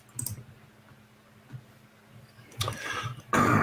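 A few faint computer-mouse clicks in a quiet pause, then a short cough-like throat noise from a man near the end.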